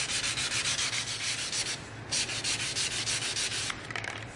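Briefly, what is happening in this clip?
Hand-sanding a wooden clamp jaw with a 220-grit sanding block.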